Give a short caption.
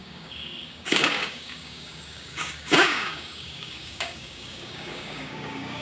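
A handful of sharp metallic knocks and clatters as the clutch-side cover of a Hero Honda Splendor NXG engine is worked loose and lifted off.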